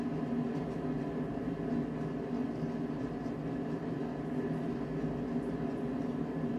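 Steady mechanical hum, a constant machine drone of several steady tones that neither rises nor falls.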